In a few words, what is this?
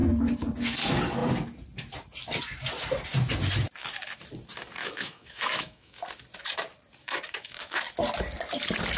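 cricket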